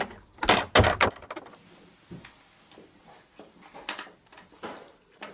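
Two heavy thuds about half a second in, then faint scattered clinks and knocks.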